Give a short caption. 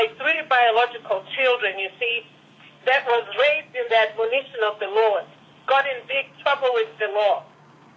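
Only speech: a voice talking steadily in phrases with short pauses, thin and cut off in the highs as heard over a telephone line.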